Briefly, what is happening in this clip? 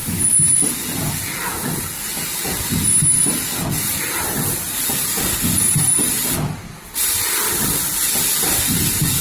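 Richpeace automatic KN95 mask production line running: a busy, continuous mechanical clatter of rapid strokes under a steady hiss.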